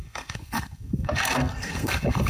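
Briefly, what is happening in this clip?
Rumbling and rustling handling noise from a handheld phone as it is carried and jostled.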